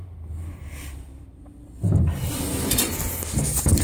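A low steady hum at first, then from about halfway in the rustling and rubbing of a hand-held camera being moved about, with a few light knocks.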